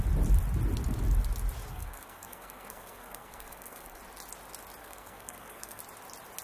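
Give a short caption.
Heavy rain falling steadily, with thunder.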